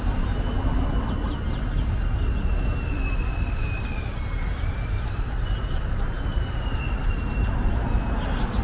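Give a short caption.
Steady low rumble of city traffic.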